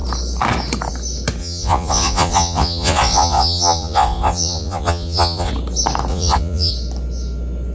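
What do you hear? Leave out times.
Green-lipped mussel shells clicking and knocking as they are handled and scraped with a knife in a bowl of water, with a dense run of clicks in the later part. A bird chirps repeatedly in the background.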